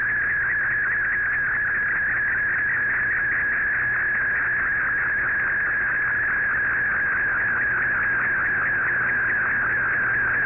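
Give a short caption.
Shortwave Radiogram picture transmission received in AM on an Icom IC-R8600: a continuous high warbling data tone whose pitch flutters rapidly as the image is sent line by line, over a faint low hum.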